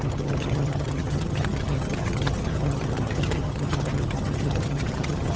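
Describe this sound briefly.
Large fire burning through market kiosks.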